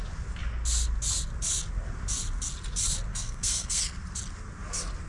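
Aerosol spray paint can sprayed in quick short bursts, about three a second, along the edge of a handheld cardboard mask to lay in highlights, over a low rumble.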